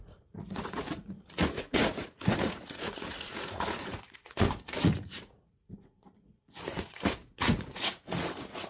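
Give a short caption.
Frozen food packages in plastic bags crinkling and rustling as they are shifted about inside a chest freezer, in irregular bursts with short pauses.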